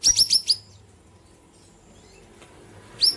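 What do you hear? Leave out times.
Siri-siri (cucak rawis) songbird calling.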